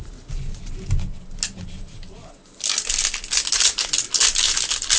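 Crinkling and tearing of a trading-card pack wrapper being handled and opened, starting about three seconds in; before that only faint handling sounds.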